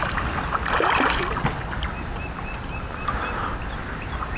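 A hooked trout splashing at the water's surface as it is reeled toward the bank, one short burst about a second in, then faint water sounds.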